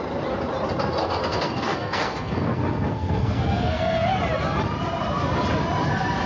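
Expedition Everest roller coaster train running along the track: a low rumble with a quick run of clicks early on. Riders' voices are heard over it from about three seconds in.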